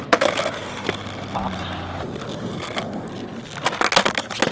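Skateboard knocking and clattering on asphalt during nollie pop shove-it attempts: a few sharp knocks of the board hitting the ground at the start, then another quick run of knocks about four seconds in as the nose is popped and the spun board comes down.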